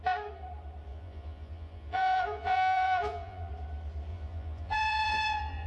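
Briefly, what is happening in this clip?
Diesel locomotive horn sounding four blasts as the train approaches.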